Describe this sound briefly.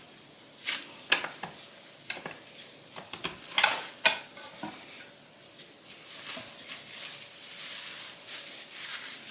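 Arepas sizzling steadily in a hot frying pan, broken by the crinkling of plastic wrap and sharp clacks as a metal tortilla press is closed and opened on a ball of dough.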